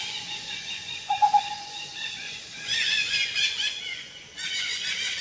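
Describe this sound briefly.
Birds calling.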